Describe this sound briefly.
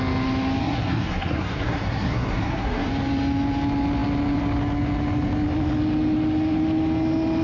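Car engine at speed on a race circuit, heard from a helmet camera over heavy wind and road noise. The engine note climbs slowly in each gear and drops in steps at the gear changes.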